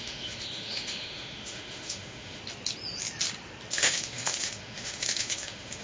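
A paper instruction sheet rustling and crinkling as it is handled and moved, with irregular short crackles.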